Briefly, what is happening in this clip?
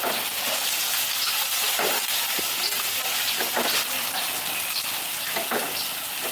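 Yellow crepe batter and bean sprouts sizzling in a hot wok.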